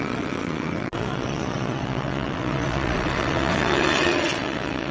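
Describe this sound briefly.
Isuzu 4BC2 3.3-litre four-cylinder turbodiesel running and being revved.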